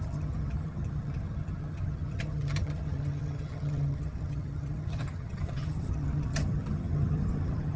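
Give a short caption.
Toyota Land Cruiser FJ60's 4.2-litre 2F straight-six engine and drivetrain heard from inside the cabin while driving: a steady low rumble.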